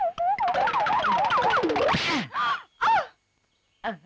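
High, quavering, goat-like bleating cries that rise and fall quickly, thickest through the middle, ending in two short falling cries.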